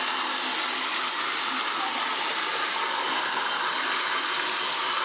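Bathtub spout running steadily, water pouring into the tub with a constant rushing hiss.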